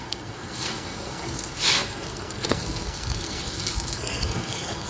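Ghee sizzling quietly under an aloo paratha on a hot tawa, with a few short spatula scrapes against the pan.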